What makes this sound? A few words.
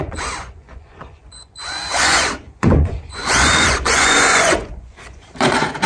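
cordless drill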